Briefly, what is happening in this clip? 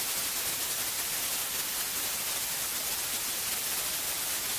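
Television static: a steady, even hiss of white noise, strongest in the high frequencies.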